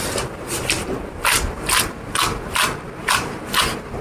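Cut cashew-apple pieces being tossed and mixed by hand in an aluminium bowl: a series of about six short rustling strokes, roughly two a second, starting about one and a half seconds in.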